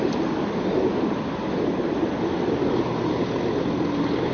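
Steady road traffic noise from cars passing on the road beside the bike lane.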